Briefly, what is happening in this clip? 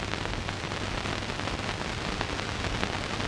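Hiss and crackle of a silent film transfer with no soundtrack, over a steady low hum.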